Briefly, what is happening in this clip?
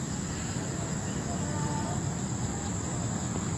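Crickets trilling steadily in one continuous high-pitched drone, over a low steady rumble.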